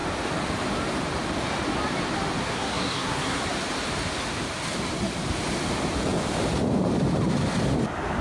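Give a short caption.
Atlantic surf breaking and washing up the beach in a steady rush, with wind buffeting the microphone in several loud gusts.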